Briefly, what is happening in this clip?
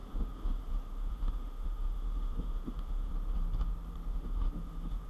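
Low steady rumble of a car driving on a wet highway, heard from inside the cabin, with faint ticks of rain hitting the windshield.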